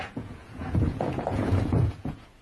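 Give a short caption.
A border collie wriggling and rolling under a rug on carpet.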